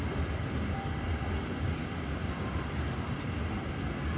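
Steady low rumble of a Boeing 787's jet engines as the airliner taxis slowly, muffled through the terminal window glass.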